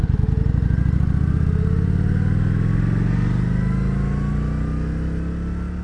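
Kawasaki Vulcan 900's V-twin engine pulling away from a stop. Its pulsing beat at low revs climbs steadily in pitch as the bike accelerates, then fades out near the end.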